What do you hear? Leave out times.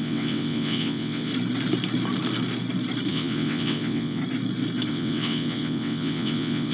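Brass wheel train of a Takeda octagon clock movement spinning freely under mainspring power, with the verge not yet fitted to hold it back. It makes a steady fast whirring with a dense fine rattle of gear teeth.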